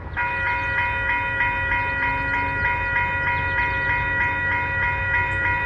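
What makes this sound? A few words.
crossing bell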